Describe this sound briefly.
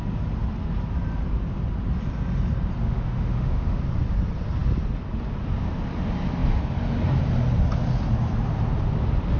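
Steady low rumble of road traffic and wind on the microphone, heard while riding a bicycle.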